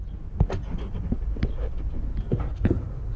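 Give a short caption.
Scattered light metallic clicks and taps of a vending machine's door lock being worked loose by hand and screwdriver, over a steady low hum.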